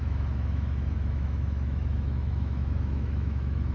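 Heavy utility trucks running steadily: a deep, constant engine rumble with an even hiss over it.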